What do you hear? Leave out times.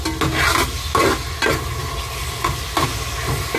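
Sliced onions sizzling in hot oil in an aluminium pot as they are fried to light brown. They are stirred with a spatula that scrapes and knocks against the pot several times.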